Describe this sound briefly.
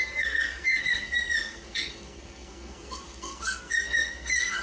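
Lutino cockatiel whistling, singing phrases of quick rising whistled notes in several bursts with short pauses between.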